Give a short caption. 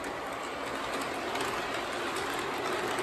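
MTH O-scale R62A model subway train running, a steady rolling rumble that grows gradually louder, with light clicks scattered through it.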